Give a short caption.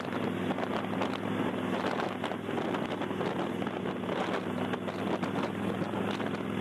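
Kawasaki Vulcan 800's V-twin running steadily through Vance & Hines Straight Shots pipes with the baffle plugs removed, a loud open-exhaust note, with wind rushing over the microphone.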